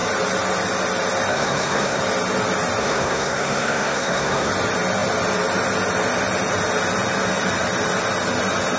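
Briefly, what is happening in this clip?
JK-8 1000 W handheld vacuum cleaner running steadily while its brush nozzle sucks up paper scraps.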